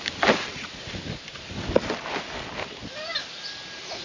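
Crisp rustling and a few crunches of an armful of freshly harvested kale leaves being handled and gathered, in irregular bursts, the loudest about half a second and two seconds in.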